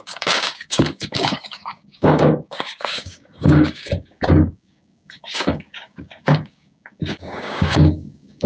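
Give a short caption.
Hands handling and opening a cardboard iPhone box: scattered taps, knocks and scrapes.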